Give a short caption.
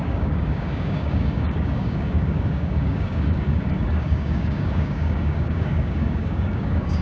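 Wind buffeting the microphone: a steady low rumble and rushing noise with no distinct tones.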